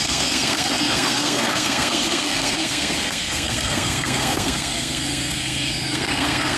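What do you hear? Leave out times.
Thin clear plastic bag rustling and crinkling as whole fish are pulled out of it and laid on a woven plastic sack.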